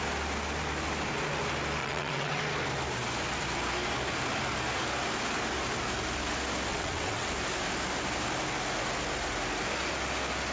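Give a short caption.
Boat and barge engines running as the vessels pass close by, a low hum that changes as each one goes by, over the steady rush of fast-flowing water through the sluice gate.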